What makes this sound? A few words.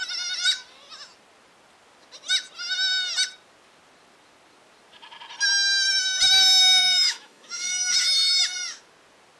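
goat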